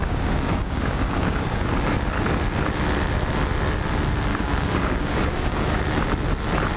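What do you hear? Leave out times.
Heavy wind rumble on the microphone in flight, with a paramotor's engine and propeller running steadily underneath, its pitch shifting slightly now and then.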